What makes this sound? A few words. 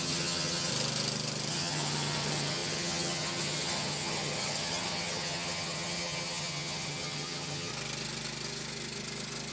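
lawn mower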